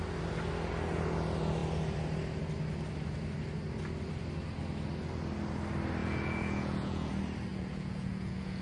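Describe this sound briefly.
A motor engine running steadily nearby, a low hum that swells and fades a little.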